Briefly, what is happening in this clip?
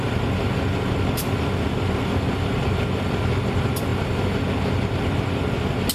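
Diesel engine of a GE-A class diesel-electric locomotive running steadily while the locomotive stands.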